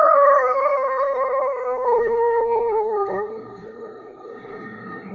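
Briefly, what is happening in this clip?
A person imitating a wolf howl with her voice.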